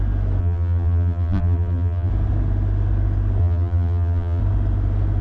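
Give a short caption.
Excavator engine running steadily under load as the bucket digs, with a few sharp knocks and scrapes from the bucket.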